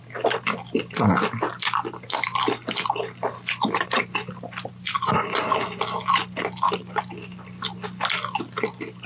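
Close-miked chewing and smacking of a person eating Chinese takeout, with a plastic fork poking and scraping in a takeout container, over a faint steady low hum.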